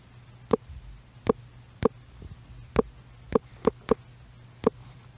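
Key presses typing on a smartphone's on-screen keyboard: about ten short, sharp clicks at an uneven typing pace, over a faint steady hum.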